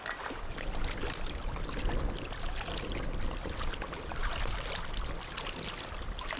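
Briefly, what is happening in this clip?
Wood fire crackling and popping in an ammo can stove, sharp pops scattered throughout.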